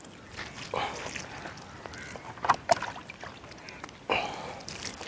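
Water poured from a plastic mug splashing and trickling into the gutted belly of a large seer fish as it is rinsed, faint and uneven, with a few short louder splashes.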